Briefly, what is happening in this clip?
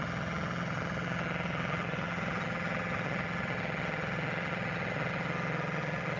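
Engine of a wooden fishing boat running steadily under way, a loud, even drone with a few slight shifts in pitch.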